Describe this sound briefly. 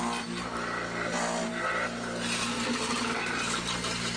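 Electric vibrator motor of a hollow-block making machine running with a steady hum, shaking the mould to compact a limestone-and-cement mix.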